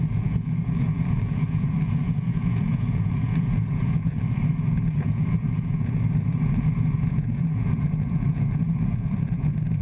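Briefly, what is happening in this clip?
Wind noise on a handlebar-mounted GoPro on a road bike at racing speed: a loud, steady, low rush.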